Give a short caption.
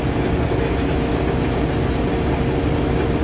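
Scania K280UB city bus under way, heard from inside the passenger saloon: a steady drone of its rear-mounted engine mixed with road and tyre noise.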